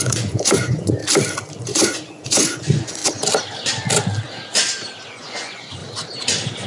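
Kitchen knife chopping green onions on a wooden cutting board: sharp, irregular knocks roughly every half second for about five seconds, then fewer and quieter.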